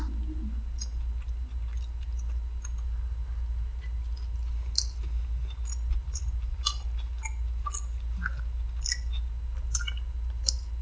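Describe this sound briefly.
A person chewing a roast beef sandwich: scattered wet mouth clicks and lip smacks throughout.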